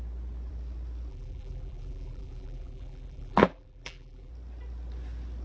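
Steady low hum, then a sharp click of a makeup item being handled about two-thirds of the way in, followed half a second later by a lighter click; the hum falls away after the first click.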